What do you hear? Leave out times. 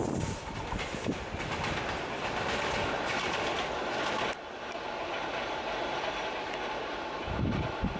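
TEM18DM shunting diesel locomotive approaching and passing close by, its engine growing louder.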